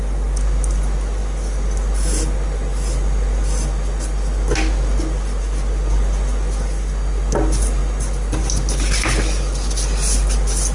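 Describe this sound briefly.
Pencil sketching on paper: faint, scattered scratching and rubbing strokes over a steady low hum, with three sharper ticks in the later part.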